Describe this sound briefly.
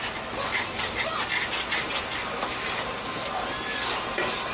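Wooden spoon stirring and scraping flour and onions around a stainless steel skillet as the roux browns in hot oil, with a light sizzle.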